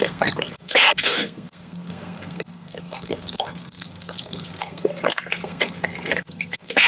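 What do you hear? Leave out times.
Close-miked chewing of soft gummy candies: dense wet squishing and sticky mouth clicks.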